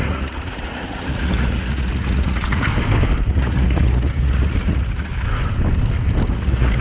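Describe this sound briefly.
Wind buffeting an action camera's microphone as a YT Decoy mountain bike descends fast over a wet gravel trail. Tyres rumble on loose stones and the bike rattles, with sharp knocks over rough ground a few times.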